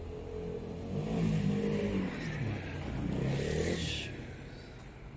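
A motor vehicle's engine passes close by, its pitch rising and falling as it revs, then fading away about four seconds in.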